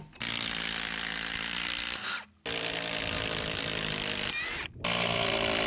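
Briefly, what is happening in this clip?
Ryobi cordless impact driver backing a lag screw out of a log, its motor and hammering mechanism running in four runs with three brief stops between them.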